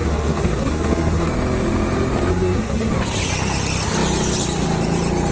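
Indoor rental go-kart running at speed, heard from on board, with a steady engine drone throughout. About three seconds in, a brief high hiss rises over it for about a second and a half.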